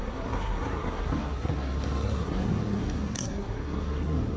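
Yamaha motorcycle engine idling steadily while stationary, with a brief click about three seconds in.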